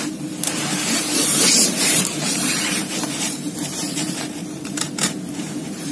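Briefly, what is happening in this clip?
Enlan M07 folding knife blade shaving thin curls off a wooden stick to make a feather stick.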